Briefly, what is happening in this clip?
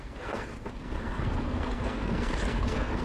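Mountain bike riding over a rough dirt trail: continuous rattling and clattering of the bike with tyre noise, and wind rumbling on the action camera's microphone.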